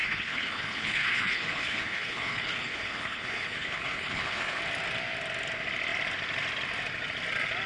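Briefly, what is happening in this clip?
Steady outdoor din of a crowd of moped riders milling about with their machines, with mechanical clicking and rattling and a couple of louder swells.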